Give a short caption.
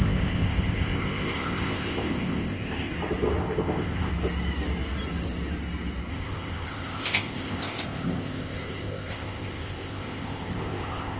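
MARC commuter train pulling in and slowing past the platform.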